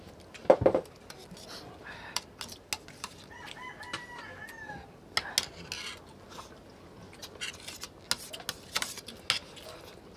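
Eating at a table: spoons and utensils clicking on plates and a metal serving tray, with one heavier thump about half a second in. A faint drawn-out call sounds in the background around three and a half seconds in.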